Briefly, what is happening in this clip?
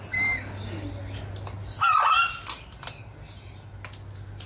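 Red-tailed black cockatoo chewing food with its beak.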